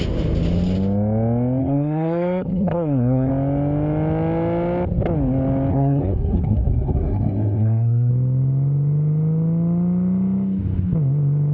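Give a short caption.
Nissan Skyline straight-six engines accelerating hard through the gears. The note climbs in pitch and drops sharply at each upshift. First comes a Skyline R33 GTS heard from inside the cabin.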